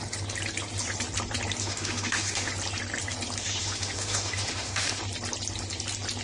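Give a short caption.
A spoon clicking a few times against a metal kadai as cream is spooned into hot chicken gravy, over a faint steady hiss and a low hum.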